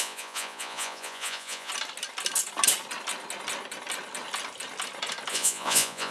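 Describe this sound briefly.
1918 Baker Monitor 1¼ hp single-cylinder upright engine running and driving a Beatty water pump.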